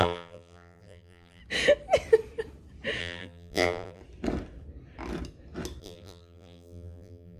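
A metal butter knife clinking and scraping against a small glass jar as apple jelly is scooped out: a string of separate light clinks and short scrapes.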